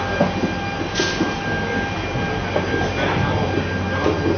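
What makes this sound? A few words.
machinery hum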